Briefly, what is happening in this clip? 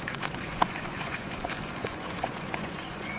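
Rice, vegetables and cooking oil frying in a pan.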